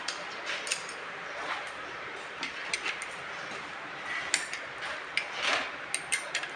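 Irregular light metallic clicks and ticks of a wrench and screwdriver working the rocker-arm adjusting screw and locknut on a Kubota V1505 diesel, while the valve clearance is set with a feeler gauge.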